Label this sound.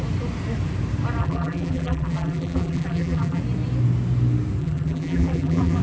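vehicle engine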